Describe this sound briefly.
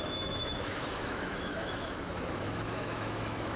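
Bajaj Pulsar 150 motorcycle ridden slowly in town traffic: its single-cylinder engine runs steadily under a haze of road and traffic noise.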